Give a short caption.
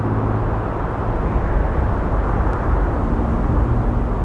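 A distant Supermarine Spitfire's V12 piston engine drones steadily under a broad rushing noise.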